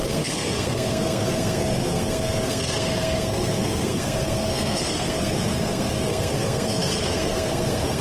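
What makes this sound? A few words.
machinery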